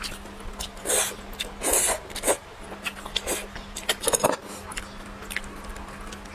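Close-miked eating sounds: chewing and wet smacking, and sticky, sauce-coated braised pork trotter being handled and pulled apart. They come as a few short separate bursts over a steady low hum.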